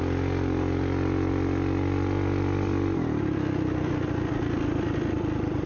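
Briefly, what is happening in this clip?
Racing mini bike engine running hard, heard from on board the bike.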